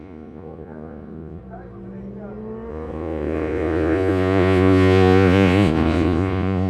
Unit 3 Within Snetterton Circuit, W Harling Rd, Norwich, United Kingdom - british superbikes 2006 ... superbikes ...
british superbikes 2006 ... superbikes free practice ... one point stereo mic to minidisk ...
17 June 2006, 11:00